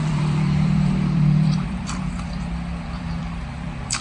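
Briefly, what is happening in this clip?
Eating at a plate of rice noodles.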